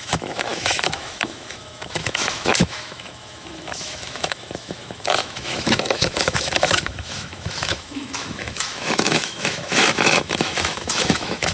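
Irregular footsteps with knocks and thumps, uneven and sometimes loud, scattered through the stretch.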